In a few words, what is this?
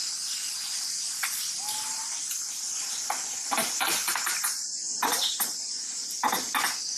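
insects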